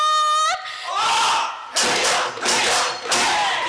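A woman's held sung note breaks off just under a second in. It gives way to a group of men shouting Bihu cries in about four loud bursts.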